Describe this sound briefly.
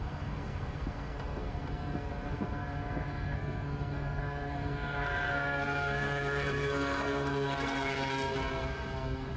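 Road traffic running steadily.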